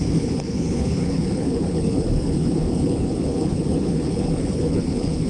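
Steady rumble of an MRT Line 3 light-rail train heard from inside the passenger car as it runs along a station platform, with a steady high whine above it.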